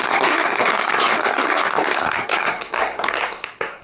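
Audience applauding, dense clapping that thins out over the last second and a half into a few separate claps and fades away.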